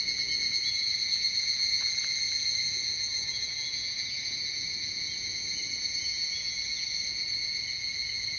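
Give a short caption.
A chorus of higurashi (evening cicadas, Tanna japonensis) singing: a high, rapidly pulsing trill that runs on throughout.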